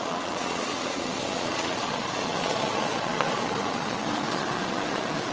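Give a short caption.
Steady outdoor background noise.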